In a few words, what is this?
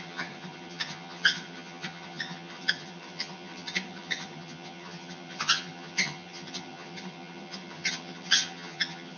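dog claws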